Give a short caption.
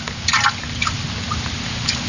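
A few sharp knocks and rustles against the wooden boat as a caught fish is handled into a mesh net bag in the hold.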